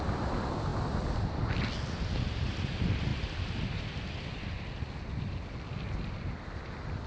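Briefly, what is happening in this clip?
Sea wind buffeting the microphone in a heavy, uneven rumble, with ocean surf washing in behind it.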